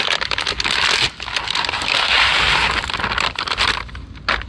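Plastic packets of 3 mm fishing pellets crinkling and tearing as they are handled and ripped open.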